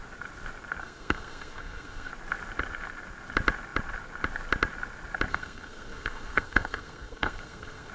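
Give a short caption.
Electric mountain bike rolling over a loose gravel track: tyres crunching on the stones, with a steady whine and frequent sharp knocks and rattles as the bike jolts over the surface.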